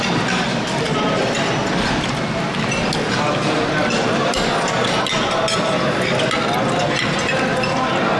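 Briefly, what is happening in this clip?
Cutlery clinking against plates, many short scattered clinks, over steady background chatter of diners.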